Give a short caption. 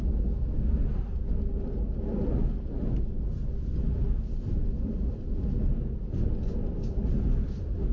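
Running noise heard inside the carriage of an ITX-MAUM electric multiple-unit train at speed: a steady low rumble with scattered short clicks from the wheels on the track.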